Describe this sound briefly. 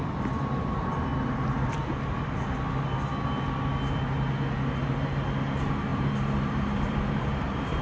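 Train running along the track, heard from inside the rear cab: a steady rumble of wheels on rail under a drive hum that shifts in pitch.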